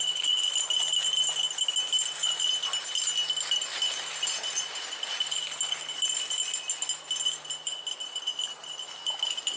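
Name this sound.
beagle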